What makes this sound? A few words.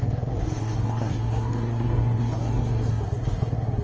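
ATV engine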